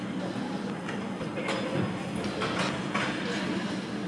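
Figure skate blades scraping and cutting the ice in several short strokes, over a steady rink hum.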